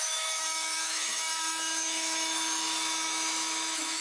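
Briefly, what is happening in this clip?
Rockwell oscillating multi-tool running with a loud, steady, high-pitched whine.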